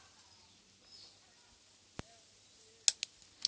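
Nail clipper snipping off the excess wire legs of a soldered through-hole resistor on a circuit board: a few sharp clicks, the first about midway, then a quick pair about a second later and one more near the end.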